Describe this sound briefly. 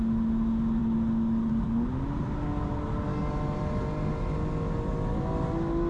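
BMW M4 Competition xDrive's twin-turbo inline-six running under way, holding steady revs whose pitch steps up and down a few times.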